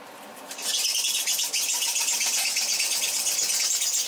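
Hand hacksaw sawing in rapid back-and-forth strokes. The scraping starts about a second in and keeps on steadily.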